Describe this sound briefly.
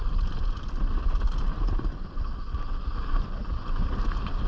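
Wind rushing over a chest-mounted action camera's microphone while a Canyon Strive enduro mountain bike runs fast down a dirt trail, with tyre noise and occasional sharp knocks and rattles from the bike.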